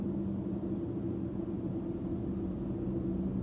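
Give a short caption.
Car cabin noise while driving: a steady low engine and road drone, heard inside the car.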